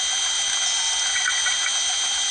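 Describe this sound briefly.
Steady high-pitched electrical whine of several tones over a hiss, from the powered AC servo drive and motor under test.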